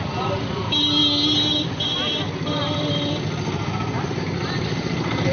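Street traffic running, with a vehicle horn tooting three times: one toot about a second long, about half a second in, then two shorter ones. Voices murmur in the background.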